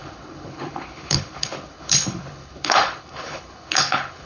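Casino poker chips clicking as they are counted out and set down on a felt table while a large chip is broken into $25 chips: a handful of sharp clicks, the loudest about three seconds in and near the end.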